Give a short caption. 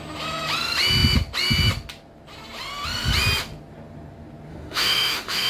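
Makita TS131 cordless oil-impulse driver run unloaded in a series of short trigger pulls.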